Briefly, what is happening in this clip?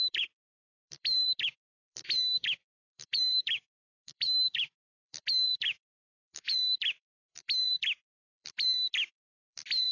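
Bird-lure recording of a prenjak atas (ciblek klawu) call played as a loop.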